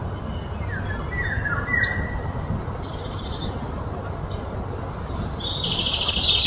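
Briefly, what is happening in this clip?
Repeated bursts of high-pitched chirping and trilling from outdoor wildlife.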